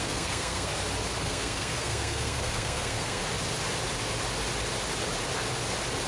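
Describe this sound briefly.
Water gushing and spraying down among pipes and hoses and splashing onto the floor below: a loud, steady rush.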